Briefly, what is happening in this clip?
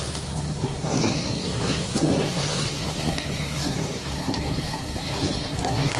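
Yamaha outboard motor running steadily at low speed, a constant low hum, with water splashing along the hull and wind buffeting the microphone.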